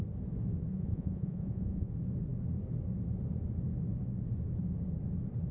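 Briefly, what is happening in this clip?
Steady low drone in the passenger cabin of a Boeing Jetfoil high-speed ferry cruising, from its gas-turbine engines and water jets.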